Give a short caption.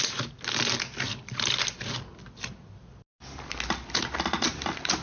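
Slime being squeezed, pressed and kneaded by hand, giving a run of sticky crackles and pops.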